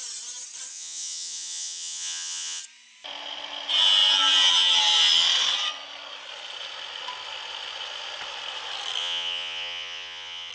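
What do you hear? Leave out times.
Cordless Milwaukee angle grinder with a cut-off wheel cutting into the steel mounting bracket of a tube bumper.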